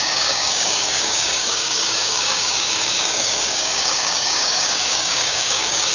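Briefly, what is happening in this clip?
Aerosol can of shaving-cream foam spraying in long steady bursts.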